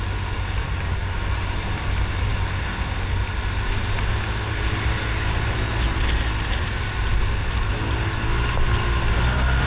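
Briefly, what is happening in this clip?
Wind rushing over the microphone of a moving 150 cc scooter, its engine running steadily underneath.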